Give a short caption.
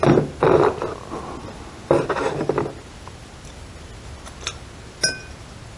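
Small metal parts of a Suzuki Quad Runner 160's Mikuni carburetor clinking and scraping as it is handled and taken apart.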